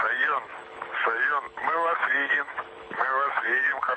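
Speech over a narrow-band radio communications link: a voice on the air-to-ground loop between launch control and the Soyuz crew.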